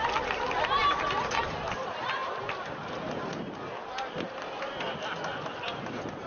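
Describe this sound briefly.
Women's voices shouting and calling across an outdoor field hockey pitch, with crowd chatter and a few sharp clicks.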